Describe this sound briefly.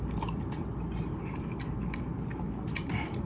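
A person eating instant noodles with the mouth close to the microphone.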